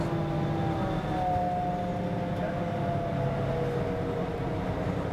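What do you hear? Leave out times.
Mercedes-Benz O405GN2 articulated bus under way, heard from inside.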